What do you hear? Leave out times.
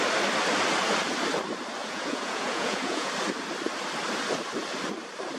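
Niagara Falls pouring over the brink.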